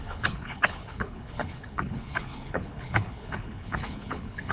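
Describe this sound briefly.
A runner's footsteps.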